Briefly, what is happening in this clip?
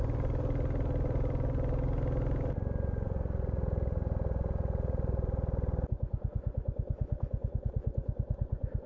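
Royal Enfield Classic 350 Reborn's single-cylinder engine running on the move, its note shifting abruptly several times.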